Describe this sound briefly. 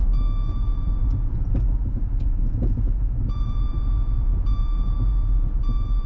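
Steady low road and engine rumble inside a moving 2012 Dodge Charger with the 3.6 L V6. Over it.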